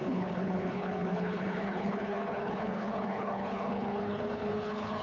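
Engines of a pack of Pro 4 race trucks running at speed around a short oval track, several engine notes blending into one steady sound whose pitches drift slightly as the trucks pass.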